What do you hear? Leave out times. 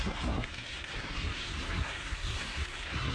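Wind buffeting an action camera's microphone on a cross-country skier racing in skate technique, with a steady low rumble and irregular scraping knocks from skis and poles on snow.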